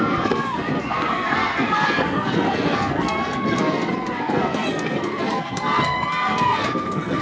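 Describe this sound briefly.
Many voices of football spectators and sideline players yelling and cheering over one another while a play runs, with several long held shouts.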